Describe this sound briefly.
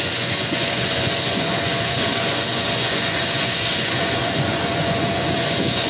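Boeing Vertol 234 Chinook's twin turboshaft engines running on the ground, a steady high turbine whine over a broad low rush, with its tandem rotors turning.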